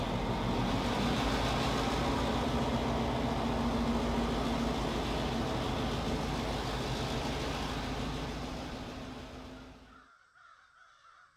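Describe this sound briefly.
Recording of real diesel locomotives running, a steady engine rumble with several held tones.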